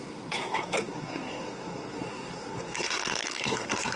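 A metal lid set onto a steel cook pot with a sharp clink and a brief ring about half a second in, then a second knock. Near the end, a thin foil windscreen crinkles as it is wrapped around the pot on the tin-can stove.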